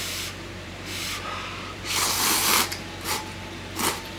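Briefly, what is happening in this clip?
A person slurping instant cup ramen noodles: several separate noisy slurps.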